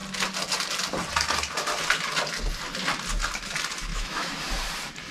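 Rustling and crinkling of a small retail package being handled and opened, with a few soft knocks from items shifting in a cardboard box.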